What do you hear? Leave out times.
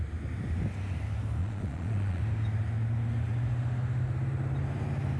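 Cars pulling away and driving across the railroad crossing.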